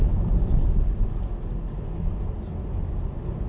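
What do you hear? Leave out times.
Car driving noise heard inside the cabin through a dashcam's built-in microphone.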